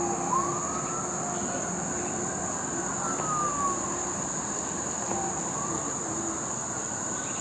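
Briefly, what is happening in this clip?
A steady, high-pitched chorus of insects.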